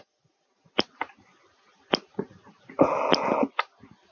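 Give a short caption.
Leafy plants being pulled and torn by a baby monkey's hands: scattered sharp clicks and snaps of leaves and stems.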